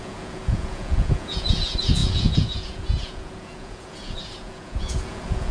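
Zebra finch calling in short runs of high chirps, over low thumps and a faint steady hum.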